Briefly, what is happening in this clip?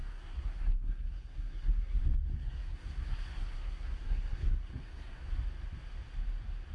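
Whitewater rapid crashing around an inflatable raft, with heavy wind rumble on the microphone.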